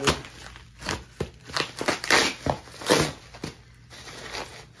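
Bubble wrap and plastic bag crinkling and rustling in irregular bursts as they are handled and pulled off a packaged seat part.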